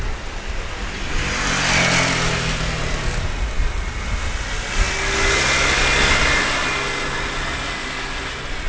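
Street traffic heard from a moving bicycle: two motor vehicles pass close by, the first swelling up and fading about one and a half seconds in, the second around the middle to late part. Under them runs a constant low rumble from riding.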